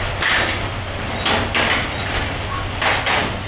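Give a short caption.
A hand stroking a cat's fur close to the microphone: a string of short, soft brushing swishes at irregular intervals, over a low steady hum.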